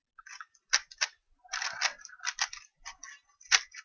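A 3x3 speedcube being turned rapidly during a solve: the plastic layers make quick, irregular clicking and clacking in bursts of fast turns. The sharpest click comes near the end.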